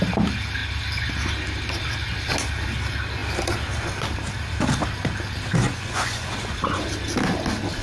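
A steady low hum with scattered short knocks and clicks, about seven in all. The loudest come about half a second in and near the end.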